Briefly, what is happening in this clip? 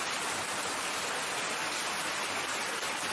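Steady rain falling, an even hiss with an occasional sharper drop tap.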